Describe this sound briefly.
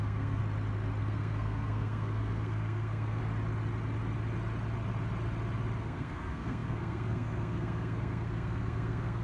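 Road noise heard from inside a moving car on a highway.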